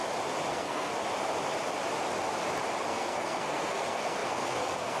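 Rocky river current rushing steadily over stones: a continuous, even rush of water with no breaks.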